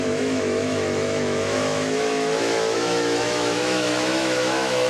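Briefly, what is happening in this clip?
Pickup truck's engine at full throttle, pulling a weight-transfer sled down a dirt pulling track under heavy load.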